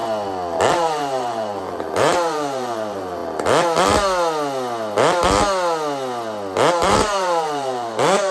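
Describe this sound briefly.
Loud two-stroke chainsaw with an aftermarket tin-can muffler, its throttle blipped again and again.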